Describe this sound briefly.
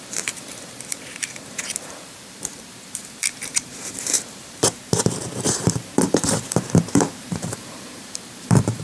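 Small metal planet gears and a washer clicking, tapping and scraping as they are dropped by hand into a cordless drill's planetary gearbox, a ring gear inside a plastic housing. The clicks are irregular, a few of them sharper and louder.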